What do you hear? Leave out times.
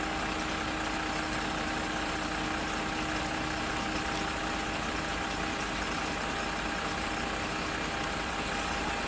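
Heavy truck's diesel engine running while a conveyor-floor trailer unloads sand.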